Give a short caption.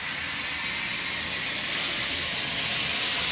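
A vehicle passing on a rain-wet street.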